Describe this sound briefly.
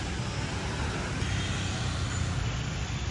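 Busy city street traffic: a steady rumble of cars and motorbikes passing.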